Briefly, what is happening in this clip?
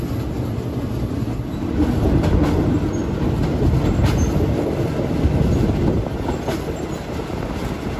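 Passenger train wheels running on the rails, a continuous rumble with scattered clicks as the wheels pass over rail joints, heard from an open window of a moving third-class carriage.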